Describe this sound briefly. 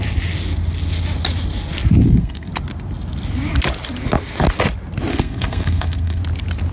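Fir branches and needles rustling and crackling against a tree climber as he rappels down through the boughs.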